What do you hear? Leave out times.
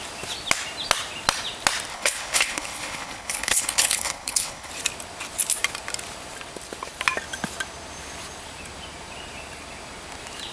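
Axe splitting short logs into kindling on bare rock: repeated sharp wooden knocks, mostly in quick clusters.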